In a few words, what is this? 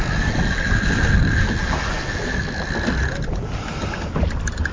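fishing reel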